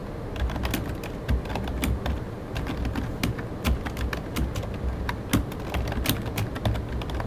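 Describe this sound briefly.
Fast typing on a computer keyboard, a continuous clatter of key presses.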